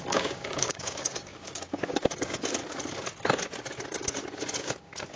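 Irregular clicks, taps and rustling of Dyson Airblade hand-dryer parts being handled and worked apart during disassembly, with a louder knock about three and a half seconds in.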